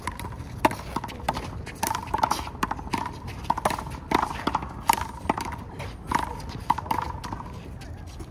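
A handball rally: a rubber handball smacked by hands and bouncing off the wall and the court, giving sharp smacks at irregular intervals, one or two a second.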